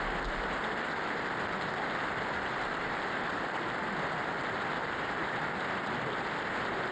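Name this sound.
audience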